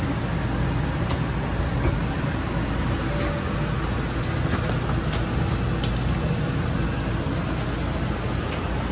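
Hydraulic slide-out system of a Forest River Sandpiper fifth-wheel camper running steadily as the slides extend, with a few light clanks from the window blinds shaking.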